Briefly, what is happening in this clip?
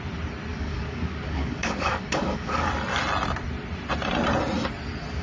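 Short, irregular strokes of a hand tool scraping and rubbing along the edge of a poplar wood frame.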